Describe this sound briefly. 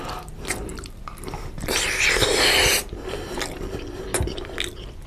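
Close-miked chewing and wet mouth clicks of a person eating mutton curry and rice.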